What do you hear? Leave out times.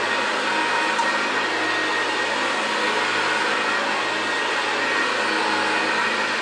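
Vintage Hoover Convertible Model 70 upright vacuum cleaner running steadily as it is pushed over carpet: an even motor rush with a steady high whine.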